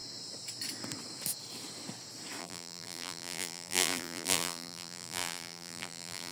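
Night insects, crickets, chirring steadily in a high, even band, with scattered footsteps and handling rustles close by. The loudest are two short thumps about three and a half and four and a half seconds in.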